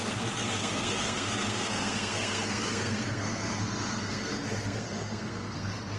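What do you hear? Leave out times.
Drain-cleaning machine running steadily with a constant low hum under the hiss of a high-pressure water jet spraying.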